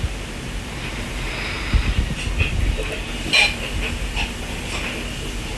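Harira soup simmering in a large stainless steel pot on a gas burner: faint, scattered small pops of bubbling, clearest about two seconds in and again a little later, over a low steady rumble.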